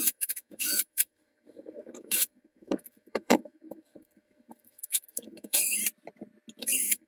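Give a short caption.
Cordless drill/driver backing out small screws in short trigger pulses, its motor whining up and falling back in pitch with each pulse, about eight pulses in all.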